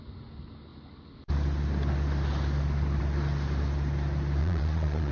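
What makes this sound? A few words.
motorboat engine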